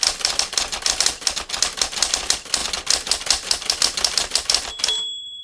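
Manual typewriter typing quickly, keys striking at about eight a second. About four and a half seconds in, the end-of-line bell rings once, followed by a short rushing carriage return.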